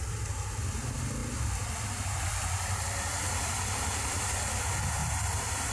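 ATV engine running steadily, with no revving, under a constant hiss.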